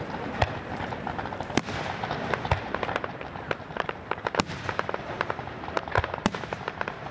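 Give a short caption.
Aerial fireworks shells bursting in quick succession.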